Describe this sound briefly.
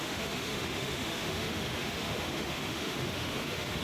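Waterfall pouring into a rock pool: a steady, unbroken rush of falling water.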